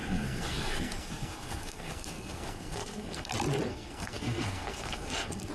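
Ape-like grunts and rustling from a group of early hominins, with one loud, short cry about three seconds in.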